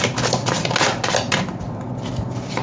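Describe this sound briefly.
A deck of tarot cards being shuffled by hand: irregular runs of quick card flicks and slaps.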